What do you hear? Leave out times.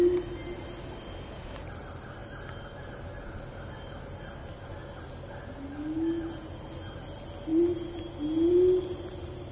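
Siamang (Symphalangus syndactylus) calling.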